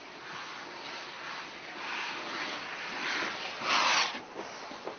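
LNER B1 steam locomotive getting under way, steam hissing from its open cylinder drain cocks with gusts of exhaust; the loudest blast of hiss comes about four seconds in.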